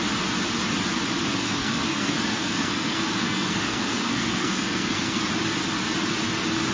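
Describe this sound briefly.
Automatic rollover car wash machine running: a steady hiss of water spray and rotating brushes on a car, over a low, steady hum from the machine's motors.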